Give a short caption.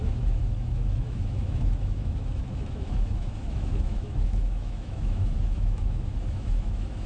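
Car cabin noise while driving on a wet road: a steady low rumble of engine and tyres on wet pavement, with scattered raindrops ticking on the windshield.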